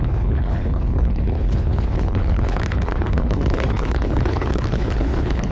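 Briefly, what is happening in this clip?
SpaceX Falcon Heavy's 27 Merlin engines heard during ascent: a loud, steady low rumble with crackle.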